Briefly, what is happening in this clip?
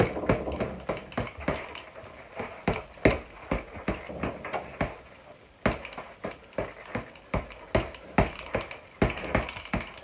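Boxing gloves punching a floor-to-ceiling ball.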